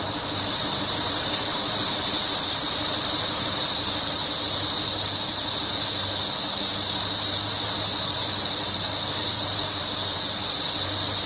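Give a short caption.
Steady, high-pitched chorus of insects, a continuous shrill buzz.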